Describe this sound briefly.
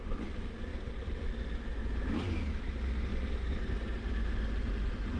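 Motorcycle on the move: a steady rush of wind and road noise over the rider's microphone with the engine running.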